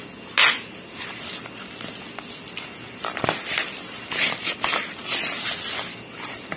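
Two sharp knocks about half a second and half a second in, then soft scattered rustles, squelches and small clicks of bread dough being mixed by a plastic-gloved hand in a plastic bowl.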